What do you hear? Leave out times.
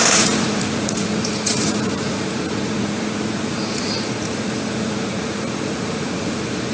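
A metal-band wristwatch being handled.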